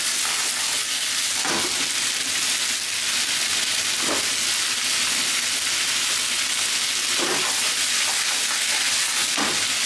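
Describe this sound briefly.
Chicken and vegetables sizzling in oil in a frying pan while being stir-fried with cooking chopsticks.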